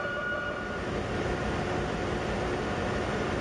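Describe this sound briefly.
Engine-room machinery running steadily.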